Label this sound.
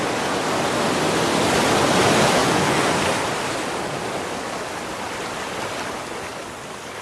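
ocean waves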